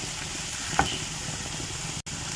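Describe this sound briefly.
Wooden spatula stirring a frying potato and chicken filling in a metal karahi: a steady sizzle with irregular knocks and scrapes of the spatula against the pan.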